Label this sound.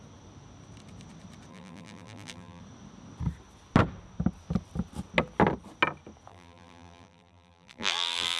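angle grinder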